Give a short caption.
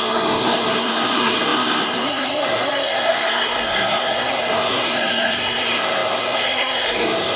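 Angle grinder running a DE-TERO KELO F 150 sanding drum over deck boards: a steady high motor whine with the grit's rasp on the wood. The pitch wavers as the drum is worked across the boards.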